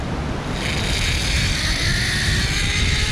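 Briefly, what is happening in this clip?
Zip-line trolley pulley rolling along the steel cable: a steady hiss with a faint whine that slowly changes pitch, over low wind rumble on the microphone.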